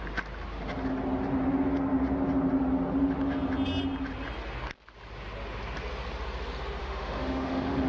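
A low, steady droning tone held for several seconds over a deep rumble. The sound drops out abruptly about four and a half seconds in, and the same drone comes back near the end. This is the mysterious sky noise of the viral 'apocalyptic trumpet' recordings, heard here in the Homel clip.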